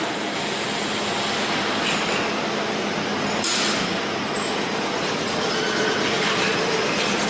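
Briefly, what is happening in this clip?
Pneumatic punch press punching aluminium sliding-window profiles.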